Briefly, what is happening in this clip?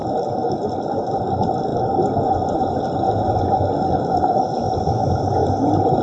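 Muffled underwater ambience heard through a camera housing: a steady watery rush and rumble, with a few faint steady high tones above it.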